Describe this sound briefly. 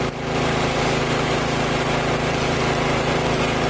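Gas-engine pressure washer running steadily under load.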